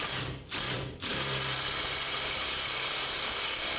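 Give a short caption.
Electric drill boring through a metal bracket: a few short bursts.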